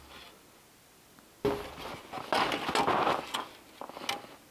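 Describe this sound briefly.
Hand-tool blows against a log.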